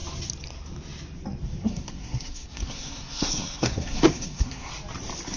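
Young dogs' paws pattering and scrabbling on paving slabs and against a window and brick wall as they jump up. There is one louder bump about four seconds in.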